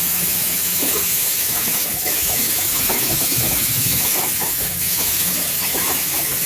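Steady rushing of running water, with a faint low hum and a few light clicks.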